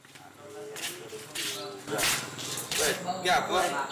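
Speech: people talking in conversation, the sound fading in from silence at the start.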